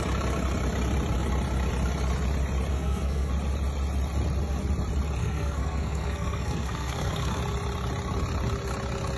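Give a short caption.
Tractor engine running steadily while driving a PTO dynamometer for a power test, a continuous low rumble.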